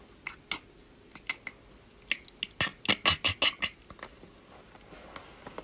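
Cat chattering: quick clicking chirps, a few scattered ones and then a rapid run of about six a second near the middle. It is the excited chatter a cat makes while staring at prey it cannot reach.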